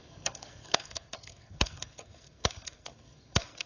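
Multi-pump BB gun being pumped: sharp clicks of the pump lever, a loud one about every second with fainter clicks between.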